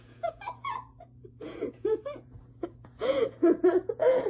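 Boys laughing and giggling in short bursts, the laughter getting loudest about three seconds in.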